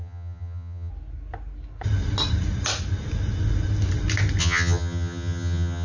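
An egg being cracked open with a fork: two sharp taps of the shell against the metal about half a second apart, then a few cracks of the shell being pulled apart over a bowl, with a steady low hum behind.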